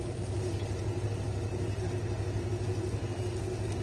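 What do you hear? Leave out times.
Gas wok burner running with a loud, steady low roar and a constant hum, while eggs sizzle in oil in the wok as they are stirred.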